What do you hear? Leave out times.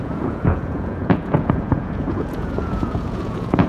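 Fireworks display.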